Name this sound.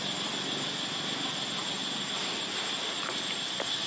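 insects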